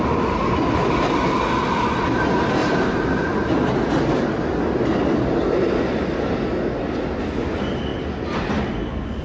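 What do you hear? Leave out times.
New York City subway train running through the station, its wheels clattering over the rail joints.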